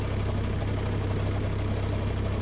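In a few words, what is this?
skid steer engine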